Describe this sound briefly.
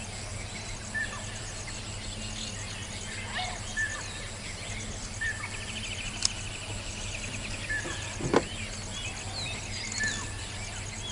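Wild daytime ambience of birds and insects.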